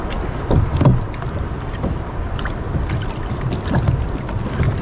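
Water lapping and slapping against plastic kayak hulls, with a couple of louder slaps about a second in, small knocks, and wind on the microphone.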